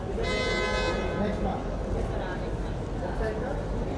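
Hubbub of a crowd of photographers' voices, with a single steady horn toot lasting under a second about half a second in.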